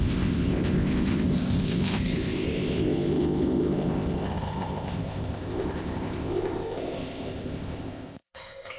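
Several classic Japanese motorcycles revving and pulling away one after another, the engine pitch rising again and again as they accelerate. The engine sound cuts off suddenly near the end.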